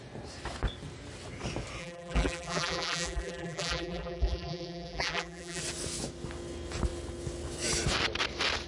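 Footsteps and rustling handling knocks, irregularly spaced, as a handheld phone is carried while walking; a faint steady hum comes in about halfway through.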